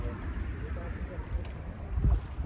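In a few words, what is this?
wind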